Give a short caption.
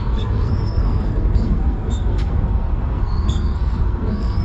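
Small birds chirping repeatedly with short, high, arching calls, over a steady low rumble.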